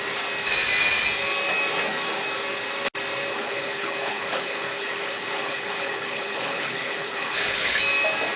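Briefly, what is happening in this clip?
Accu-Systems 2S CNC panel saw running steadily.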